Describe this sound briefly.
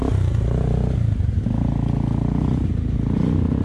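Trail motorcycle engine running under load off-road, its revs rising and falling over and over as the throttle is worked, with the bike clattering over rough ground.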